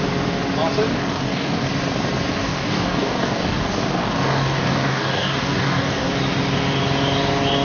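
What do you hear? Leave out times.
Westland Lynx helicopter flying close by: a loud, steady rotor and turbine sound with a constant low hum.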